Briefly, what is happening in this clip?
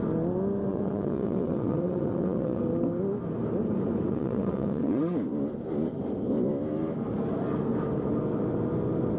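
Motorcycle engine of an orange dirt bike heard from the rider's seat, running under load through the gears. Its pitch climbs and falls with the throttle and drops sharply a few times at gear changes. Wind rush on the microphone runs under it.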